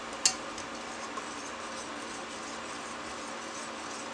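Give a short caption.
Wire whisk stirring a milk-and-cocoa mixture round a stainless steel saucepan with a steady scraping swish.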